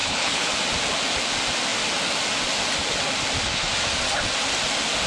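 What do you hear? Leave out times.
An electric shop fan running: a steady, loud rush of air that holds level with no rhythm or change.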